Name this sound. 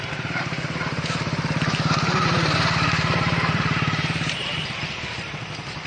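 motorcycle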